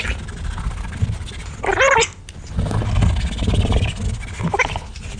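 Applicator pad rubbing conditioner into a leather car seat: a faint, uneven low rubbing, with a brief squeak about two seconds in.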